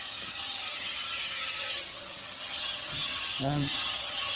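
Rubbing and handling noise of a hand-held phone being moved about, over a steady hiss, with a short murmur of a voice about three and a half seconds in.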